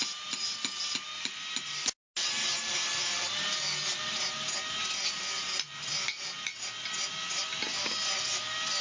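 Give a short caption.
Hand hammer striking a red-hot axe head on a steel post anvil.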